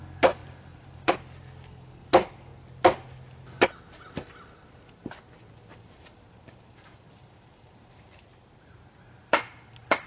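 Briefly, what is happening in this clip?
Axe blows chopping into wood.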